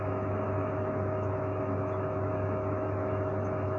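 Steady hum and whir of a running electric motor: a low hum with a couple of held tones over a soft, even hiss.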